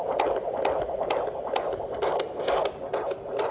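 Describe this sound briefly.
A baby's heartbeat in the womb, picked up by a Huntleigh Sonicaid handheld fetal Doppler and played through its speaker.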